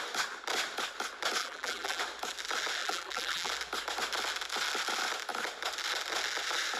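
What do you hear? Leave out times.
Vulcan 'Neon' firework cake firing: comets and bursts going off with dense, unbroken crackling and popping.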